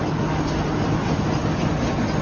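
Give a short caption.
Combine harvester running steadily: a constant engine drone with machinery noise that neither rises nor falls.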